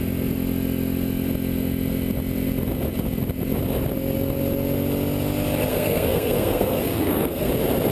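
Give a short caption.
Aprilia Caponord's V-twin engine under hard acceleration on track.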